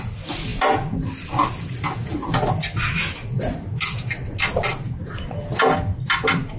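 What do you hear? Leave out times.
Screwdriver working screws out of a printer's sheet-steel cover: many sharp, irregular metal clicks and taps as the blade seats in and turns the screw heads and knocks against the panel, over a low steady hum.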